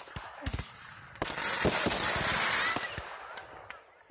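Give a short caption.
Aerial fireworks going off: a run of sharp bangs from bursting shells.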